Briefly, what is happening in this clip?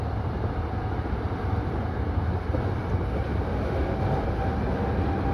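Hankyu electric train running along the line, heard from the driver's cab: a steady rumble of wheels on rail, with a few clicks from the wheels crossing rail joints.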